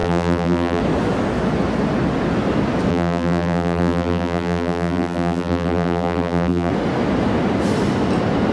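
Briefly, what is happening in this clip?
Steady outdoor city ambience.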